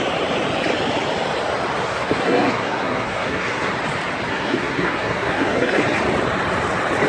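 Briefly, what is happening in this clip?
Snowmaking guns running on a ski slope: a loud, steady, jet-like rushing noise.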